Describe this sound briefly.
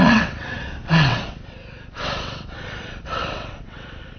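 A man's voice straining with effort.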